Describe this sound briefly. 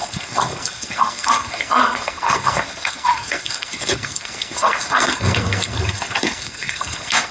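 Several animals, a small pig among them, crunching and chewing chopped vegetables from a metal tray: a run of short crisp crunches.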